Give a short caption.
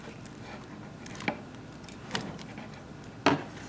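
Handling noise from a bundled power cord and a plastic charger adapter being lifted out of a cardboard box and turned over in the hands: scattered clicks, rubs and light knocks.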